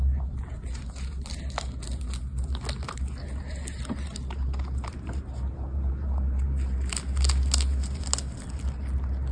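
Rabbit chewing a crispy dried pumpkin leaf: irregular crisp crunches and crackles, over a low steady hum.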